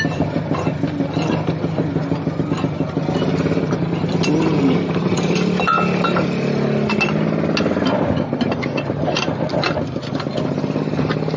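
An engine running steadily, with scattered metallic clinks and knocks from a fire hose coupling and hydrant fitting being handled and joined. A ringing metal strike comes right at the start.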